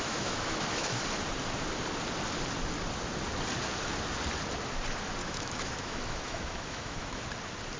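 Sea washing and breaking against rocks, with wind buffeting the microphone.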